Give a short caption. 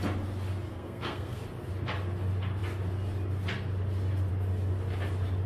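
Otis 2000 H hydraulic lift car running.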